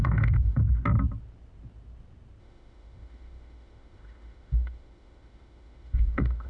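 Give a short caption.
Kayak paddling: paddle strokes splashing in the water, with irregular knocks and thumps.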